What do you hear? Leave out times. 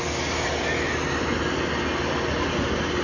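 Farm machinery engine running steadily under load, a constant mechanical drone with a low, even hum.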